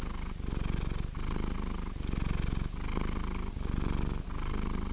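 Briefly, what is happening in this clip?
Domestic cat purring, a deep continuous rumble that swells and eases in an even rhythm with its breathing.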